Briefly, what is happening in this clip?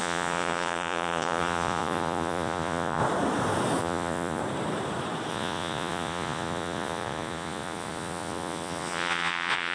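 Sea surf breaking and washing up over a pebble shore, a steady rushing hiss that swells several times as each wave comes in and washes up.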